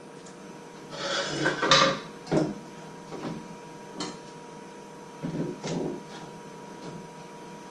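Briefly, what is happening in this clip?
Kitchen handling noises on a wooden counter.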